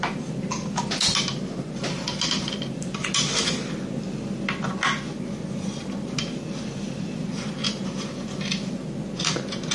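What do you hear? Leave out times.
Small plastic model-car parts being handled and screwed together with a small screwdriver: scattered clicks, taps and brief scrapes of plastic.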